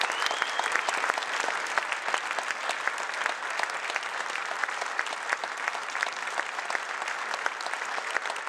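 A large audience applauding, dense steady clapping that eases slightly toward the end.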